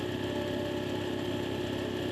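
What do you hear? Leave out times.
Porter Cable Jetstream air compressor's belt-driven cast-iron pump and electric motor running steadily, pumping up the tank on a test run after a new check valve was fitted.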